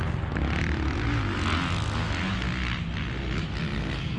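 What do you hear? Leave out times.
Motocross bike engines revving on a dirt track.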